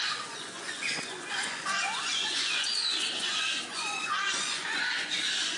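A mixed flock of aviary birds calling over one another, with many short overlapping calls and a few sliding ones.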